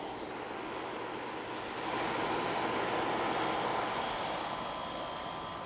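A passing vehicle's rushing noise over a steady outdoor hum, swelling about two seconds in and fading away by the end.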